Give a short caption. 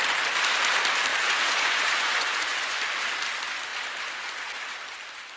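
Audience applauding.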